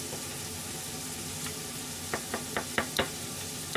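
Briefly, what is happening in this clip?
Meat frying in a pan on low heat, a steady sizzle, with its fat still rendering out.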